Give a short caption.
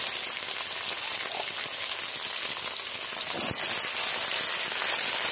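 Sliced onions and other chopped vegetables (tomatoes, capsicum, garlic, ginger) sizzling as they fry in hot mustard oil in a kadai, with scattered crackles.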